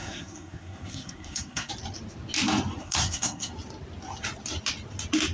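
Scattered light clicks and taps of plastic sheet and rubber gasket pieces being handled and pressed into place on a jet pump housing, with a few louder knocks about two and a half seconds in and near the end.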